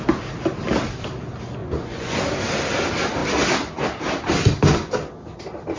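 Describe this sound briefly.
Cardboard box being opened and unpacked by hand: flaps and packing scraping and rustling with small clicks.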